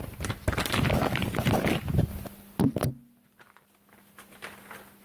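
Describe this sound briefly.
Plastic packaging crinkling and rustling in several bouts as it is handled.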